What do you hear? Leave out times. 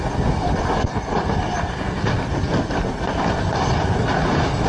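CH-47 Chinook tandem-rotor helicopter running on the ground with steady rotor chop.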